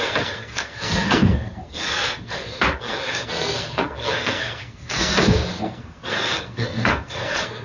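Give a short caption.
A person doing burpees.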